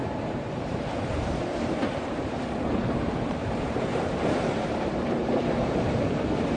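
Wind buffeting the microphone over choppy water, with the wash of waves. A small boat's outboard motor running at speed is faintly heard through it.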